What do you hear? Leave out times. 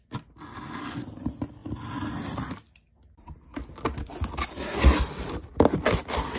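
Packing tape being torn off a cardboard box and the box opened.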